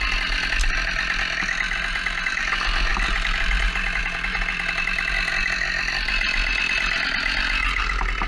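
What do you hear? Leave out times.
Chainsaw idling steadily with a fast even putter.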